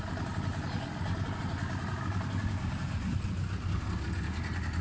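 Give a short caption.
Outboard motor of a small tour boat running steadily, a low even hum.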